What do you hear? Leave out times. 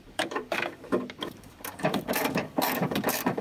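Ratchet wrench clicking as a bolt is tightened.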